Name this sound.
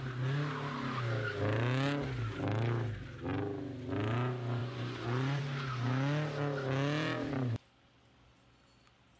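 car engine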